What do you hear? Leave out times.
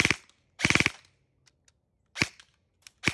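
Stock VFC Avalon PDW airsoft electric rifle firing BBs.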